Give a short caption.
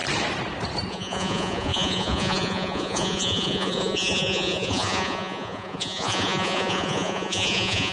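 Badminton rally.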